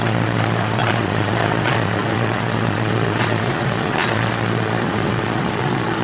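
Scania timber truck's diesel engine running steadily while its loader crane works, with a few sharp metallic knocks from the crane.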